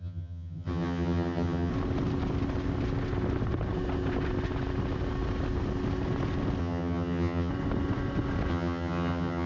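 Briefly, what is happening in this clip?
Boat's outboard motor running at speed, with heavy wind on the microphone and a steady engine tone.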